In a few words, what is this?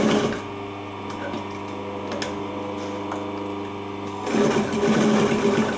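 sewing machine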